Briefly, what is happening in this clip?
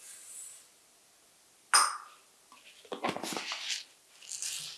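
Kitchen handling noises: dry dal grains falling into an aluminium pressure cooker.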